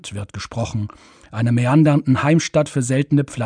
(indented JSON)
{
  "title": "regnitzlosau - gruener baum",
  "date": "2009-08-18 17:27:00",
  "description": "Produktion: Deutschlandradio Kultur/Norddeutscher Rundfunk 2009",
  "latitude": "50.30",
  "longitude": "12.05",
  "altitude": "515",
  "timezone": "Europe/Berlin"
}